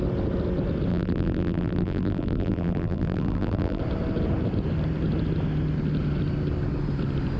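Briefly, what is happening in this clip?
Motorcycle engine pulling under load, its pitch climbing slowly through each gear and dropping back at several gear changes, over steady wind noise.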